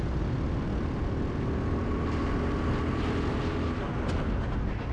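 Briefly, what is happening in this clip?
Go-kart engine heard on board at racing speed.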